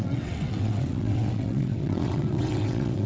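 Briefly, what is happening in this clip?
Several small dirt bikes and underbone motorcycles revving through a dirt corner, their engines rising and falling in pitch and overlapping as the bikes pass one after another.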